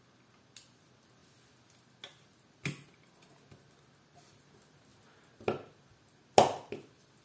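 Sharp metal clicks and knocks, irregularly spaced, about six or seven in all, the loudest two near the end. They come from the parts of a Colt Trooper Mk III revolver being handled by hand as its side plate is seated back onto the frame.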